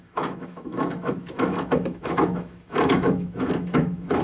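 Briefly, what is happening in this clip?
Pliers clicking and scraping on the brass diverter valve of a Baxi Duo-tec combi boiler as its cartridge is worked loose.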